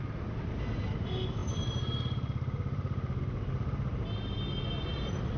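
Motorcycle engine running steadily while riding, its exhaust pulsing fast and evenly, with wind and road rush around the bike.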